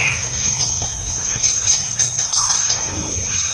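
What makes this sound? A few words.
insects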